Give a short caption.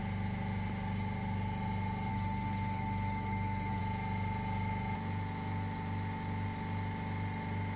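Bitzer 6FE-50Y-40P semi-hermetic reciprocating refrigeration compressors running steadily, a loud machine hum with a fast low pulsing and a few steady tones.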